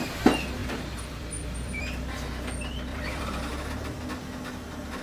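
Inside a city bus: the engine's low steady hum with cabin rattle, a single knock about half a second in, and a few faint short squeaks.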